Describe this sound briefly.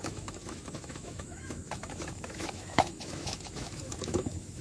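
Helmeted guineafowl feeding on seed at a stump feeder: irregular taps and clicks of beaks pecking, with soft low calls.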